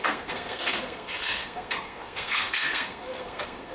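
Pot of spicy dried pollack soup bubbling on a portable gas burner: irregular pops and short hissing spits from the broth, bunched in a few clusters over the first three seconds.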